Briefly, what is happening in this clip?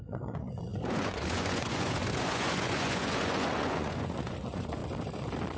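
Wind rushing over the microphone of a phone carried on a moving motorcycle, over the bike's engine and road noise.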